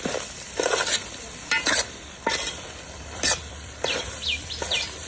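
Metal ladle stirring a thick goat-head curry in a large metal pot: repeated scrapes and clinks of the ladle against the pot over a low sizzle.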